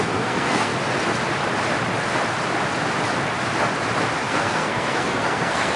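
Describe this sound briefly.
Steady rush of wind on the microphone and water along the hull of a boat under way.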